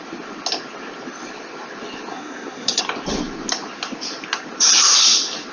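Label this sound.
computer mouse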